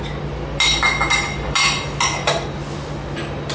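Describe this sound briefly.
A few light glass clinks and taps from bench work at an analytical balance.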